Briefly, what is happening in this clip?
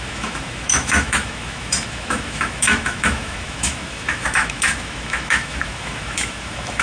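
Hex driver running down the cylinder-head screws of an O.S. 91HZ model glow engine: irregular light metallic clicks, often two or three close together.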